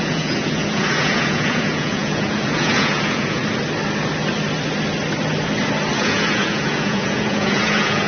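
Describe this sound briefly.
3D CNC wire bending machine running.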